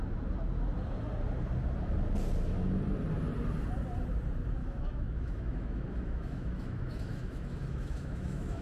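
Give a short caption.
City street sound at a busy intersection: road traffic of cars and trucks passing and idling, with the voices of people waiting nearby.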